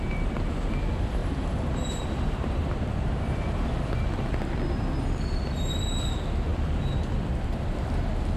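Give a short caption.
City buses and traffic running on a rain-wet road: a steady low rumble under a constant hiss of rain and tyres, with short high squeaks now and then.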